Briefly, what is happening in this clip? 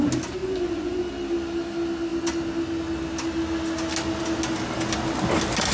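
Level crossing barrier mechanism raising the barriers.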